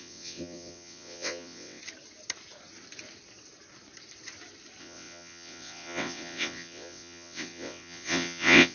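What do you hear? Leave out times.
Split carrizo cane strips rustling, scraping and clicking against each other as they are woven into a basket. The sound comes in scattered snaps.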